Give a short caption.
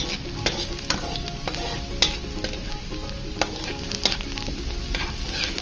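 Chopped onion and spring onion sizzling in hot oil in a wok, stirred with a metal spatula that scrapes and taps the pan in frequent sharp clicks. The aromatics are being fried until golden.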